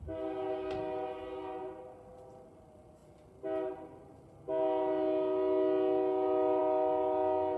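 Diesel locomotive air horn sounding several notes at once as a chord: a long blast, then a short one, then a longer, louder blast.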